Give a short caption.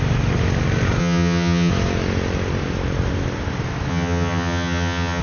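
Steady low rumble of road and wind noise from riding through city traffic, with the engines of motorbikes close by.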